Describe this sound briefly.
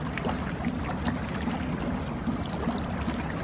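Passing inland motor cargo ship's diesel engine running with a steady low hum over a wash of water and outdoor noise.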